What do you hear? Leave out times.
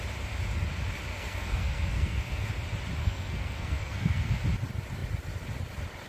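Airbus A319 twin-engine jet airliner passing overhead on approach.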